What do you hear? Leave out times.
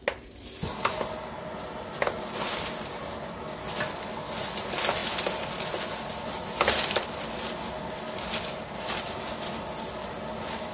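Clear plastic food-prep gloves and a disposable aluminium foil pan crinkling and rustling as hands toss and squeeze shredded rice paper salad, a dense run of small crackles.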